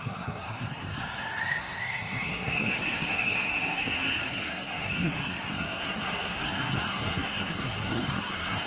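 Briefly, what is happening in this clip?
Bombardier CRJ-900's twin rear-mounted General Electric CF34 turbofans spooling up to takeoff power.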